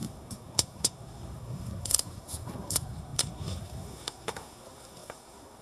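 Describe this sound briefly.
Fallkniven Idun fixed-blade knife shaving curls down a wooden stick to make a feather stick.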